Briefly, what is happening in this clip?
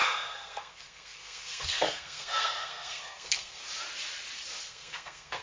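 Dishes and cutlery clattering in irregular bursts of sharp clinks and knocks as they are handled and set down, with short lulls between.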